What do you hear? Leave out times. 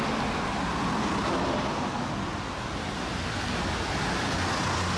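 Road traffic: cars passing in a steady stream, each one swelling and fading as it goes by.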